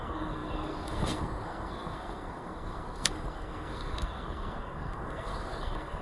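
Steady rushing of a small river's flowing water, with three sharp clicks and a few faint bird chirps.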